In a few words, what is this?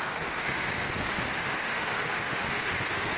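firecrackers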